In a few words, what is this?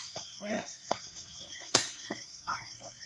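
takraw ball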